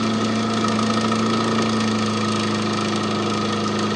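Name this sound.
electric motor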